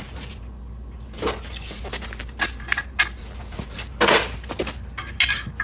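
Scattered sharp metallic clinks and clatters of steel hand tools being handled: a steel bar being fitted against a three-jaw gear puller and its ratchet wrench. The loudest clink comes about four seconds in.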